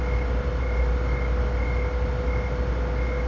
Noisy refrigerator with sound machine playing crickets
I stayed in a studio apartment hotel in Philadelphia and the refrigerator that was in the kitchen (which was essentially also the bedroom) was noisy all night. I attempted to play the sounds of night crickets on a sound machine to "cover it up" to no avail.
The result is what sounds like (maybe) a noisy humming air conditioner on a hot summer night.
machine, conditioner, machinery, air, machine-hum, night, crickets, field-recording, insects, refrigerator, summer